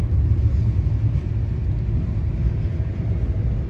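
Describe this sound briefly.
Passenger train running at speed, heard from inside the coach: a steady low rumble, with faint passenger voices in the background.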